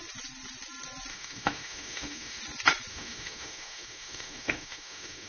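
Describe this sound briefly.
Chopped onion, green chilli and capsicum sizzling in hot oil in a nonstick kadai as they are sautéed, a steady hiss.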